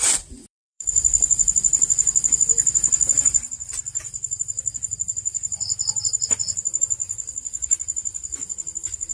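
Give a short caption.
A hand swishing and rubbing longan leaves in a metal basin of water, with irregular splashing and sloshing.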